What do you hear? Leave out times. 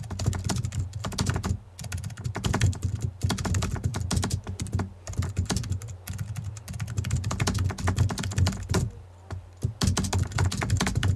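Typing on a computer keyboard.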